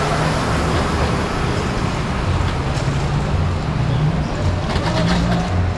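Steady low rumble of a bicycle ride on a city street, heard through an action camera's microphone: road and wind noise.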